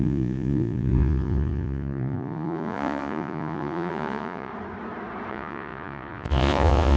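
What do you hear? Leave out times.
Mercedes-AMG E63 biturbo V8 with a Stage 3 flap-controlled exhaust, revved again and again at standstill in quick rising and falling blips.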